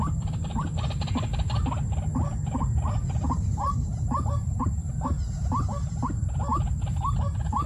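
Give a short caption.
White-breasted waterhen calling.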